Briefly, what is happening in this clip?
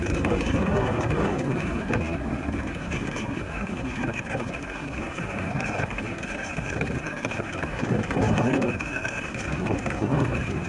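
Wind buffeting the microphone of a kite-lifted camera rig.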